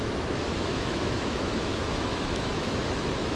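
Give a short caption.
Steady rush of a clear river flowing over stones in a shallow run.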